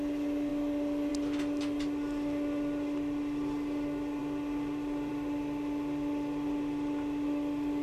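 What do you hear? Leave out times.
Stepper motor of a chain-and-sprocket CNC-converted X2 mini mill driving an axis as the machine homes.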